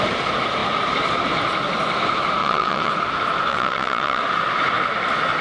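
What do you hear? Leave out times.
H0 scale model diesel locomotive hauling passenger coaches along the layout's track, giving a steady whine over the constant din of an exhibition hall.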